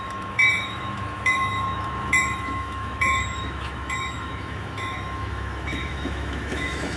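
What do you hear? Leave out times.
Metrolink double-deck commuter train rolling by close at hand: a rumble that builds to loud.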